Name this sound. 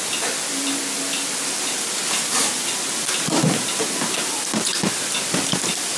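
cat paws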